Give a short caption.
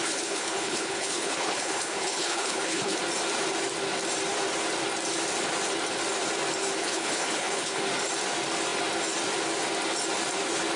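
Electric fan in a cardboard box running steadily with a constant hum, blowing air up through a metal sieve of green coffee beans that rattle and tick against the mesh as the loose parchment shells are winnowed out.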